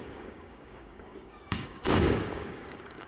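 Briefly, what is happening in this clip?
Aerial fireworks display.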